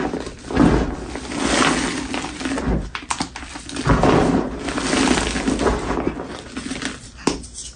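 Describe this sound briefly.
Hands crushing and crumbling pieces of reformed gym chalk: dry crunching in repeated squeezes with short pauses between them, and a few sharp cracks as chunks snap.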